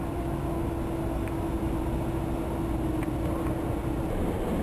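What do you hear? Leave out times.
Bombardier TRAXX class 186 electric locomotive and its passenger coaches rolling slowly through a station.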